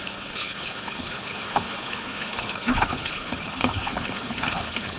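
Outdoor background noise with scattered light taps and clicks; the sharpest click comes just under two seconds in.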